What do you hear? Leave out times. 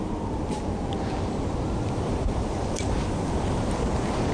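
A steady low outdoor rumble.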